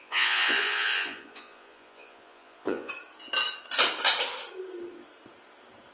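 A cooking pot and dishes clattering on a tabletop: a loud scraping rattle lasting about a second, then a run of knocks and clinks, some leaving a short ring.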